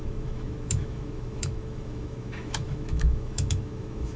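Scattered clicks of a computer mouse and keyboard, about eight irregular clicks, over a faint steady hum.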